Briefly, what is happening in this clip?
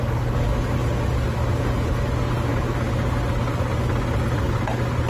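A steady low hum under an even hiss, with no distinct knocks or clicks.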